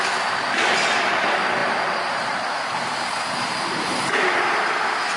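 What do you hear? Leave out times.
Coil-winding machinery running in a factory workshop: a steady rushing noise with a faint hum, shifting in level a couple of times.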